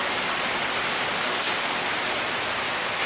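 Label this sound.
recording hiss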